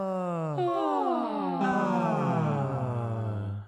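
Ensemble of high and low voices singing overlapping downward pitch glides, a new wave of falling slides about every second. The voices cut off together just before the end.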